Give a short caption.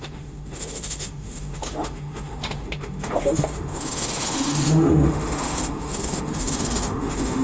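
Fingers rubbing and scratching through hair as oil is worked into the scalp: a faint scratchy rustling with scattered clicks.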